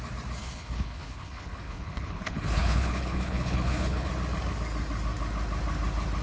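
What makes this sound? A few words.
truck engine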